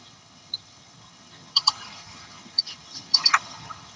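Scattered sharp clicks at a computer: a pair about two seconds in, a single click, then a quick run of three near the end, the last the loudest.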